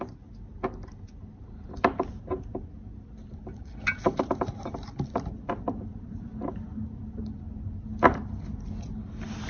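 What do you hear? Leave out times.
Handling noises from electrical wiring and cables being moved on a desk.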